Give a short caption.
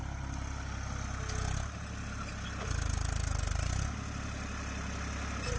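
Massey Ferguson tractor's diesel engine running under load in a paddy field.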